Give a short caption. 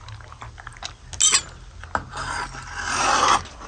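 Food-handling sounds of metal skewers and utensils: scattered clicks and knocks on a tray and board.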